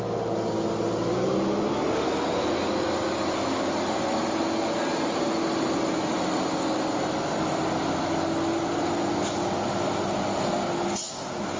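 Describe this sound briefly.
Heavy trucks' diesel engines running as they pass on the road with other traffic.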